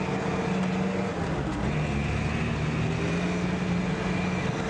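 Sherp ATV's diesel engine running steadily as the vehicle drives, heard from inside the cab, its note holding fairly even with slight rises and dips in pitch.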